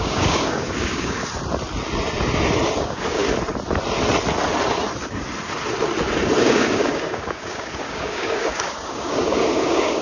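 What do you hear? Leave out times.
Wind buffeting the microphone at speed, mixed with the hiss and scrape of snowboard edges carving over groomed packed snow, swelling and fading with each turn.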